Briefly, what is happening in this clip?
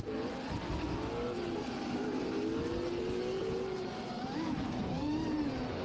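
Two drift cars running in tandem, one of them a 5.3-litre LS V8. The engines rev up and fall back over and over, over the rushing noise of sliding tyres.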